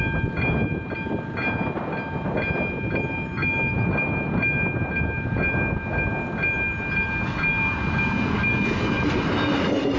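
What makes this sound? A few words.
crossing bell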